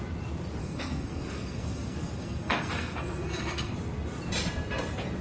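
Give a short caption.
A handful of sharp clinks and taps from kitchen utensils and dishes being handled at a food-prep counter, spread irregularly over a steady low background noise of the kitchen.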